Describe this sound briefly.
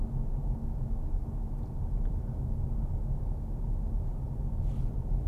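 Cabin noise of a 2015 Mercedes-Benz C300 BlueTEC Hybrid being driven.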